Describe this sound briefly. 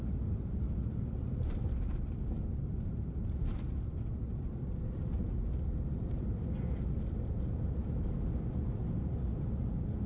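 Steady low rumble of an Airbus A330neo airliner heard from inside the passenger cabin.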